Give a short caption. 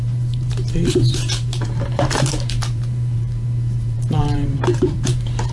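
Foil trading-card pack wrappers crinkling in irregular bursts as the packs are handled, drawn out of a cardboard box and written on with a marker. A steady low hum sits underneath.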